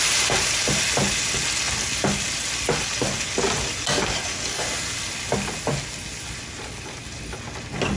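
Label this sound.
food frying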